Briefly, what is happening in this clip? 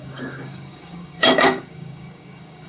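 A metal spoon clinking and scraping against cooking pots as thick curry is scooped out of an aluminium pressure cooker into a nonstick pan and stirred. A few separate knocks come first.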